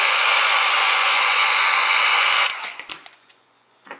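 Electric heat gun running: a steady rush of blown air that cuts off suddenly about two and a half seconds in, followed by a few light knocks as it is set down.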